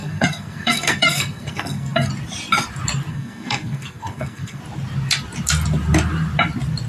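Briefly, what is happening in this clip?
Eating sounds: chopsticks tapping and scraping irregularly on a ceramic plate while picking up food, with mouth and chewing noises close to the microphone.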